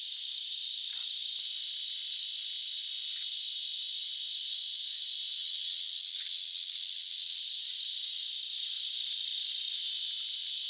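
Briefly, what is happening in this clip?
Cicada singing.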